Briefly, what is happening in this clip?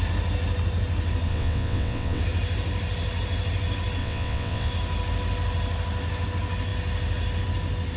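Canadian National diesel locomotive running light through a curve.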